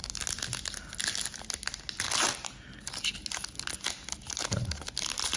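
Foil wrapper of a Panini Absolute Football trading-card pack being crinkled and torn open by hand. It crackles throughout, with sharp louder tears about a second in, about two seconds in, and again near the end.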